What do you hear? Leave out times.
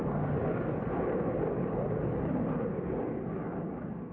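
Jet noise of a RAAF F-111 passing in afterburner during a dump-and-burn, from its two TF30 afterburning turbofans.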